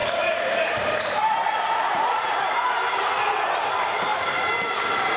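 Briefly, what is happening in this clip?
Live game sound of indoor basketball: a ball bouncing on the wooden court and sneakers squeaking in short rising-and-falling chirps, heard over the echoing noise of voices in a gym.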